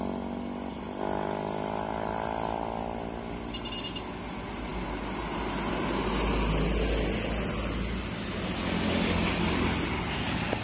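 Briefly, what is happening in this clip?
Diesel engine of a loaded Hino truck labouring up a steep hill with a steady low drone.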